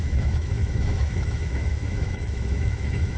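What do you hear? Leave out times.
Passenger train running, heard from inside the carriage: a steady low rumble with a faint, steady high whine above it.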